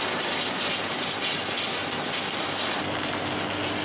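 Flux-recovery vacuum nozzle sucking up the granular powder flux left on a fresh submerged-arc weld, a dense steady hiss with fine crackle. About three seconds in it gives way to a quieter machine hum with a steady low tone.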